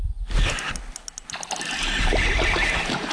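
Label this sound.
fish splashing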